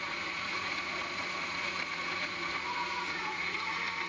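Countertop jug blender running steadily at high speed, blending a thick raspberry smoothie with nuts and carrot in its glass jug.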